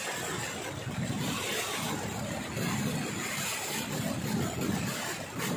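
Fireworks going off in a rapid, continuous barrage, the bangs and crackle running together into a dense, steady rumble that swells a few times.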